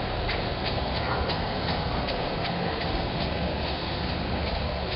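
Fishing reel ticking lightly and evenly, about four clicks a second, as its handle is cranked to wind the line back in.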